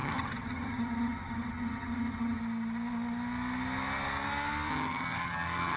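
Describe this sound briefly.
Sportbike engine under hard track riding, its pitch climbing through the revs under acceleration, dropping sharply at gear changes and falling away under braking, with steady wind rush.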